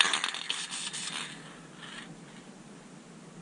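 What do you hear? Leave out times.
Aerosol can of chrome spray paint: a few sharp clicks.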